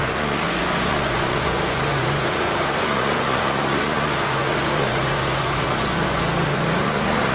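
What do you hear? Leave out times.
Kohler ZT740 two-cylinder gas engine of a Kubota zero-turn mower running steadily at idle.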